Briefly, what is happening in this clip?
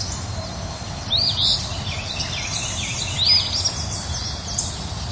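Birds chirping, with many short high calls scattered throughout, over a steady background hiss of outdoor ambience.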